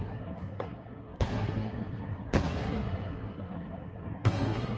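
Aerial firework shells bursting in a salute: three sharp bangs at uneven intervals over a continuous rumble of further bursts and their echoes.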